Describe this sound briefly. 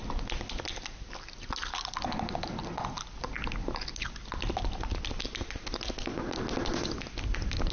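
Tongue and mouth sounds made right at the microphone: a continuous run of rapid, wet tongue clicks and smacks, with a few heavier, deeper passages.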